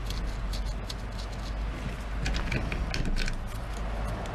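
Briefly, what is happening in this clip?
Light clicks and taps of a rubber power cord and its crimped wire terminals being handled and fitted into a plastic grinder housing.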